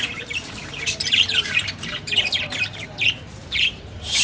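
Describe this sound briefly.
Pet parrots in an aviary chirping and tweeting in many short, quick calls.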